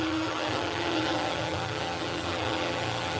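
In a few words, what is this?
steam whistle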